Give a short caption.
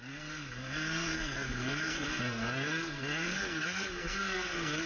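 KTM dirt bike engine running under throttle on a trail ride, its pitch rising and falling in quick waves as the rider works the throttle.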